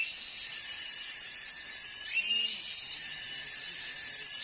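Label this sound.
insects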